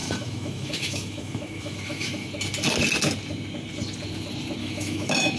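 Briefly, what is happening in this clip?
A spatula scraping a non-stick frying pan as crisp fried dried red chillies are lifted out onto a glass plate: a few faint scrapes and light taps.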